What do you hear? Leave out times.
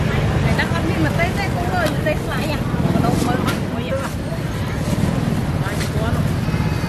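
Busy outdoor street-market ambience: a steady low rumble of street traffic under people talking nearby, with a few small clicks and rustles.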